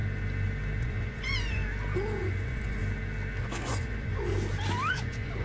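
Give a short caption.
Kittens mewing during rough play.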